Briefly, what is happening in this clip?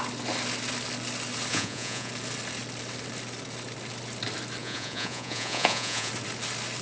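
A knife cutting habanero peppers on a cutting board, with a few sharp clicks of the blade against the board. Disposable plastic gloves crinkle and rustle throughout.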